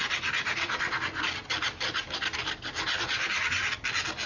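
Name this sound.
paper rubbing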